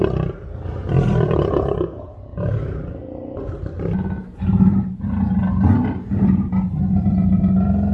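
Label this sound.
big cat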